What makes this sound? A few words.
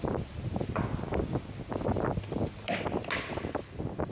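children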